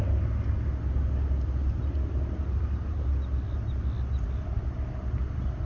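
Wind buffeting the microphone: a steady low rumble that rises and falls slightly.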